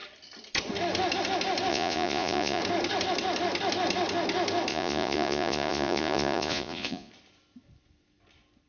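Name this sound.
tractor starter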